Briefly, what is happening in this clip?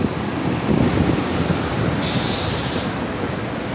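Pair of SEPTA Silverliner IV electric multiple-unit railcars rolling past as they slow into the station: a steady rumble of wheels on rail.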